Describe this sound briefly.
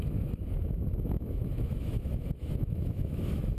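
Wind rushing over the microphone in paraglider flight, with a variometer beeping.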